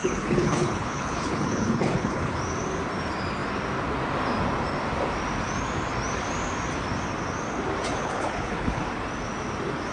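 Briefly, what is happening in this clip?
Distant electric-locomotive-hauled train running on the line, a steady rumble, with small birds chirping again and again throughout.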